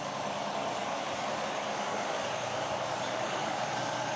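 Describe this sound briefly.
Diesel engine of a 2007 Freightliner Columbia 120 day cab tractor running as the truck drives and maneuvers.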